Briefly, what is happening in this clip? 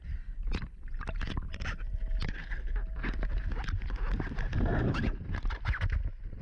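Water splashing and sloshing at the sea surface, with many knocks and bumps against the camera housing, as a speared fish is hauled up beside a boat.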